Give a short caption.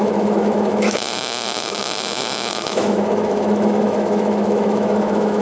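Hobart Handler 140 MIG welder stitch welding thin, rusted lawn mower deck steel under 75/25 argon mix.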